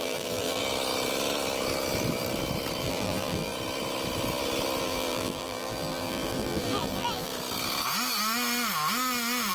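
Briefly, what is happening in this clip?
Chainsaw running continuously while cutting into the trunk of a dead tree, its pitch wavering as the chain bites.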